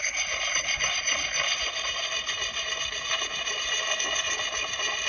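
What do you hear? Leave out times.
A hand sharpening stone scraping steadily along a steel axe blade, honing the edge, with a ringing metallic tone in the rasp.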